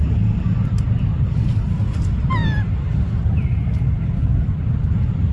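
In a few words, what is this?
monkey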